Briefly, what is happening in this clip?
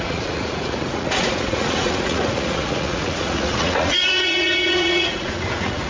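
Steady street traffic noise.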